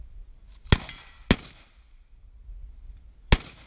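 Three carbine shots fired one at a time: two about half a second apart, then a third two seconds later. Each shot is a sharp crack with a short echo.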